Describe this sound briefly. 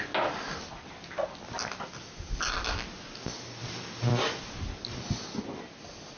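Metal hand tools and small pump parts being handled and set down on a bench.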